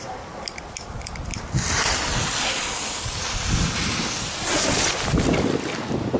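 A lighter struck about five times in quick clicks, then a firecracker fuse catches and hisses for a few seconds. Near the end the lit firecracker drops into the pond with a splash. Wind rumbles on the microphone throughout.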